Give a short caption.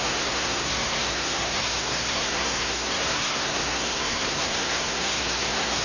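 Steady, even static hiss with no engine, voice or other distinct sound standing out of it.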